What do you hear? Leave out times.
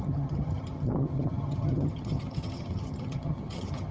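Chain hoist being worked to lift a RAM missile round: the chain runs through the hoist with ratchet clicks and clanks. The sound comes in irregular bursts separated by quieter stretches.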